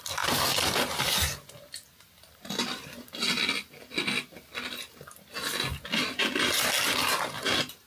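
Crunchy toasted croutons being chewed, in irregular crunching bursts, with the snack bag rustling.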